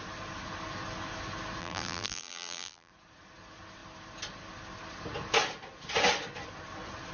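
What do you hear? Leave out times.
MIG welder, an ESAB C200i, MIG welding stainless steel with 316 stainless wire at its minimum power setting.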